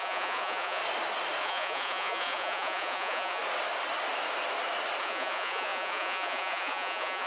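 Steady rush of flowing stream water, starting abruptly just after a brief silence, with a faint high steady tone above it.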